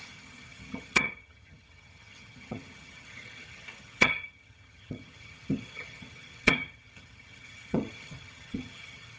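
Wooden rolling pin rolling tortilla dough on a wooden board, knocking wood on wood in sharp clacks every second or so, three of them louder and ringing briefly.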